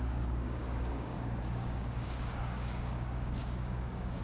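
A steady low rumble under the light crunch of footsteps on grass and leaf litter along a riverbank.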